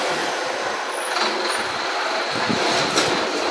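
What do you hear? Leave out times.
A heavy vehicle passing in the street outside, a steady traffic rumble that slowly fades.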